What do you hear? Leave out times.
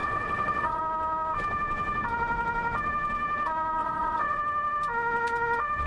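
Ambulance two-tone siren heard from inside the cab, switching back and forth between a high and a low note, with engine and road noise underneath.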